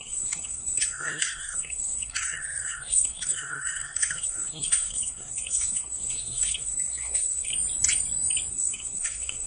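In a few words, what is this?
birds and insects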